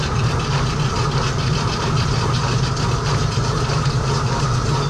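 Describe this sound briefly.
Frigidaire Gallery dishwasher in its wash cycle, heard from inside the tub: a steady low pump hum under water spraying from the spray arms and splashing against the racks and dishes.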